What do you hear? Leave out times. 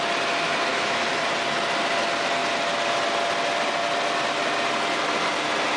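Sikorsky S-61N helicopter heard from inside the cockpit in flight: the steady noise of its twin turboshaft engines and main rotor, with a constant whine running through it.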